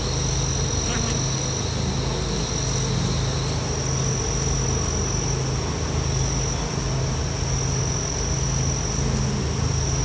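Honey bees humming on a brood frame, a steady low drone, with a thin high-pitched tone above it that breaks off briefly now and then; it all cuts off suddenly just before the end.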